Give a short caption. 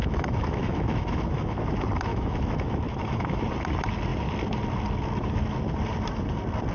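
Steady wind rumble on the microphone with tyre and road noise as the Raev Bullet e-bike is ridden.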